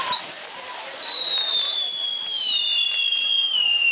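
A burning castillo fireworks tower: a steady fizzing hiss of spinning spark wheels, with two high whistles. The first starts about a third of a second in, the second about two seconds in, and each slowly falls in pitch.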